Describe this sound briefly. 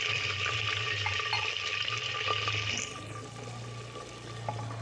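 Water poured into a hot handi of browned onions and spices in oil, hissing and sizzling loudly.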